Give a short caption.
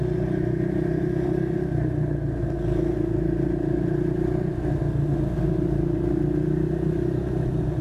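A 150 cc automatic ATV's horizontal motorcycle-type engine (a semi-automatic gearbox, not a CVT) running steadily as it cruises at low speed along a road. Other small motorcycle engines run close by.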